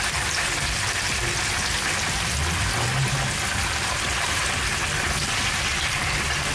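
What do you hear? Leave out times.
Chicken cheese balls deep-frying in hot oil in a frying pan: a steady sizzle of bubbling oil.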